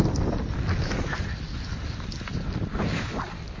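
Wind buffeting a ski-pole-mounted camera's microphone during a downhill ski run, a steady low rumble, with skis sliding over soft fresh snow rather than scraping on ice.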